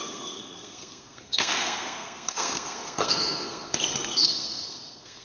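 Badminton rally: rackets striking the shuttlecock about four times, sharp cracks that echo in a large hall, the one a bit past halfway the hardest, from an overhead smash. Short high-pitched squeaks from players' shoes on the court mat come between the hits.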